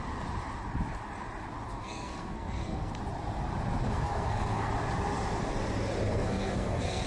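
Street traffic ambience with a road vehicle's engine humming nearby, growing louder in the second half, and birds chirping briefly twice.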